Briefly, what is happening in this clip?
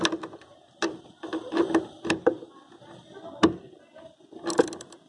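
Ratchet wrench clicking repeatedly, with short quick runs of clicks, as it turns a socket to tighten a side mirror's mounting nuts. A steady low hum sits underneath.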